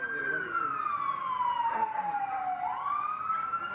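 A siren wailing: its pitch falls slowly for nearly three seconds, then sweeps quickly back up and holds high.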